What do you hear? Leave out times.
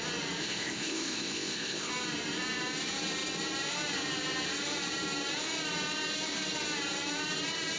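LEGO Mindstorms NXT motor driving a 3D-printed plastic gear train: a steady whir with gear noise whose pitch wavers up and down as the motor speed changes.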